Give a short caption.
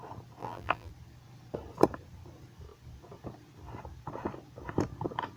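Irregular clicks and knocks of an electric sewing machine being handled and adjusted during setup.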